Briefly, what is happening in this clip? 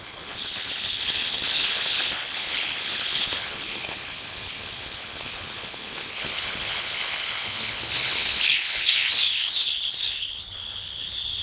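Compressed air hissing out of an air compressor tank's opened drain valve.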